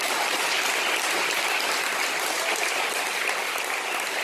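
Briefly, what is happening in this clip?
Audience applauding steadily, dense clapping with a few voices among it.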